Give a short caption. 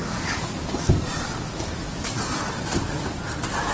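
Two men grappling on a carpeted mat: hard breathing and short exhalations, with bodies and gloves scuffing on the mat and scattered soft thumps.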